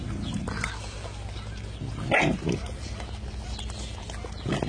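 Cane Corso puppy giving one short, loud bark about two and a half seconds in, and a quieter one near the end, while the puppies feed on raw meat.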